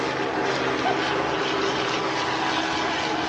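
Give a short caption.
Steady engine drone: a constant hum with several held tones over a rushing background.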